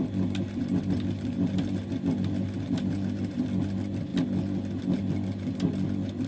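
Typical industrial lockstitch sewing machine running as denim is stitched back and forth in machine darning. Its motor hum is steady, its speed rises and falls, and it gives off a stream of quick needle clicks.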